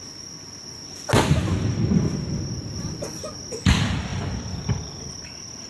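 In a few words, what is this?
fireworks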